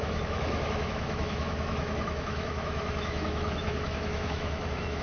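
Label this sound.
diesel locomotive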